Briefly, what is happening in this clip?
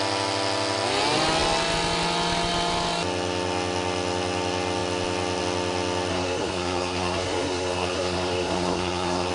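Two 30cc two-stroke brush cutter engines, a Mitsubishi TU33 and a Stihl FR3001, coupled shaft to shaft and held at full throttle against each other, their clutches slipping until they smoke.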